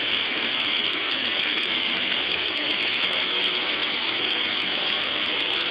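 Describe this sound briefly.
Steady drone of a light aircraft in flight, heard inside the cabin: engine and airflow noise holding constant throughout.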